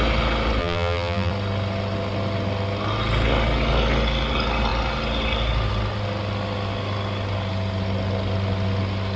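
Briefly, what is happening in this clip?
Flight Design CTSW's Rotax 912 four-cylinder engine and propeller running at taxi power, a steady drone.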